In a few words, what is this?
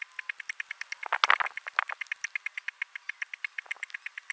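caterpillar chewing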